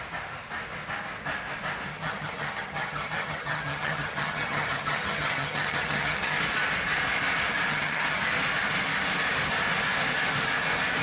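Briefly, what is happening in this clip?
1920 Baldwin 4-6-0 steam locomotive approaching, its rhythmic working sound growing steadily louder as it comes.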